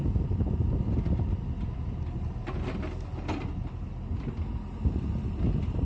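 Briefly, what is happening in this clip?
JCB JS140 tracked excavator's diesel engine running as the machine digs.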